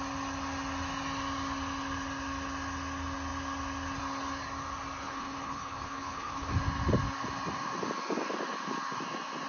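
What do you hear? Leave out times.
Heat gun blowing steadily, its fan motor giving a constant hum and whine.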